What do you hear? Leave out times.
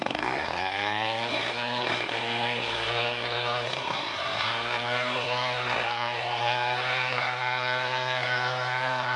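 Stihl 070 two-stroke chainsaw sawing a log lengthwise into planks, held at high revs under load through long cuts.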